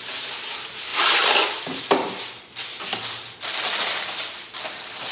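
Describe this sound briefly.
Aluminium foil rustling and crinkling as it is pulled off the roll, torn and pressed down around the rim of a metal roasting pan.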